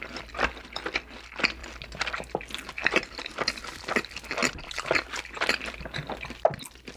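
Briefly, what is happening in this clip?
Close-miked crunching and chewing of fried chicken and cheese balls: dense, irregular crackling bites mixed with wet chewing.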